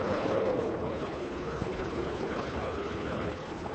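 Steady background noise of a city street, an even hum of traffic and surroundings, with a faint held tone that bends slightly in the first second or so.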